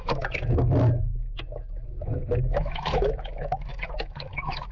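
Water sloshing and gurgling around a half-submerged camera, with irregular splashy clicks and a steady low rumble.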